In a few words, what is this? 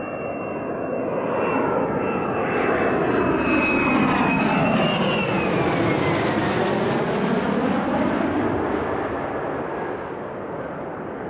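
jet engine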